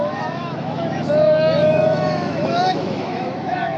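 Crowd of men shouting and chanting slogans, many voices overlapping and some held in long calls, over a steady low rumble.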